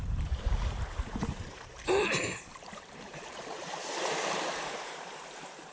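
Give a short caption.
Wind buffeting the microphone and small waves washing over a shallow shoreline.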